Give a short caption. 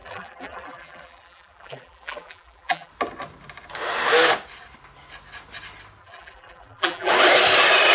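Cordless drill-driver driving wood screws into pine boards.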